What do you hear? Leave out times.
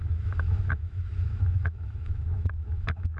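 Wind buffeting the microphone of an action camera on a planing windsurfer, a steady low rumble, with water rushing and spray splashing off the board.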